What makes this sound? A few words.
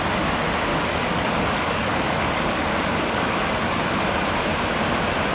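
stream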